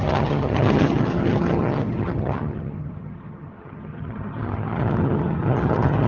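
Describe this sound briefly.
Fighter jet flypasts.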